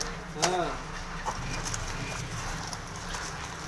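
Busy market background: a steady hubbub of voices and bustle, with a short, loud pitched call that rises and falls about half a second in.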